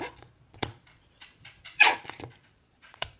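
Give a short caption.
A squeeze bottle of slime gel pressed upside down, spluttering out gel and air in about six short squirts.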